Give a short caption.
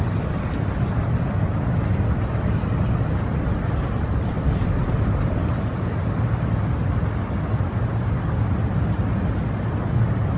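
Inland cargo ship's diesel engine running as the vessel passes: a steady low hum over an even background rush.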